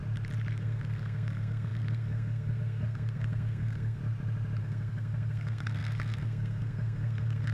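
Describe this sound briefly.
Snowmobile engine idling, a steady low hum.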